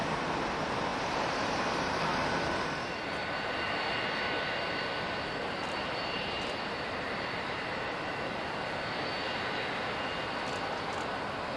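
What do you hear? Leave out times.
Jet airliner engines running as the aircraft taxi.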